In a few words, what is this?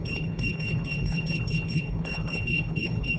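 barcode scanner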